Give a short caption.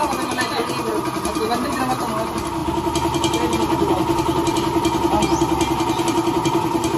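A small engine running steadily at idle, its pitch holding level with an even rapid pulse.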